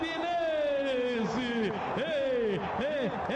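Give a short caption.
Brazilian radio football commentator's goal call: a few shouted words.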